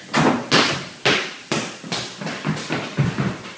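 A toddler's footsteps on a hardwood floor: a run of short, light knocks about two a second.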